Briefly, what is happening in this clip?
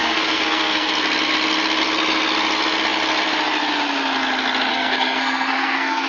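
Diesel tractor engine running steadily under heavy load as it hauls an overloaded sugarcane trolley with its front wheels off the ground.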